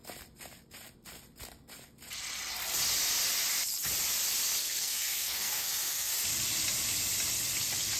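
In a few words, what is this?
sizzling steak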